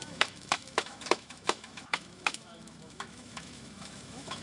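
A run of sharp knocks, about three a second, that stop about two and a half seconds in, followed by a few fainter knocks over a low steady hiss.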